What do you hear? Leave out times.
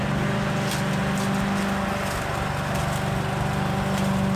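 Petrol walk-behind rotary lawn mower running steadily as it is pushed over brick paving, with a few sharp ticks as grit is thrown up from under the deck.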